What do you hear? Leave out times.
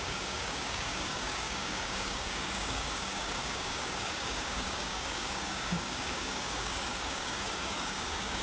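Steady hiss and rumble of an MD-80's cabin while taxiing, its rear-mounted Pratt & Whitney JT8D turbofans at low thrust.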